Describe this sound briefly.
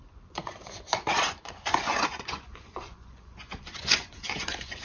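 Paper packaging being unwrapped by hand: crinkling and tearing of kraft honeycomb paper wrap and rustling of a cardboard box.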